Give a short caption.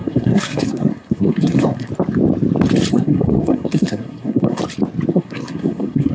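Choppy wavelets lapping and slapping against a wooden dock in irregular splashes, some sharper than others.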